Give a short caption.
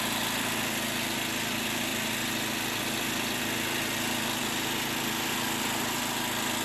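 John Deere tractor's engine running at a steady speed as the tractor is driven, an even drone that holds the same pitch throughout.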